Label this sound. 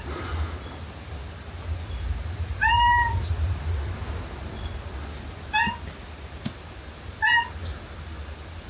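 cat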